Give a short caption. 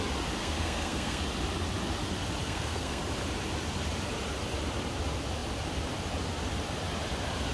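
Steady, even rush of a tall waterfall's water falling and splashing.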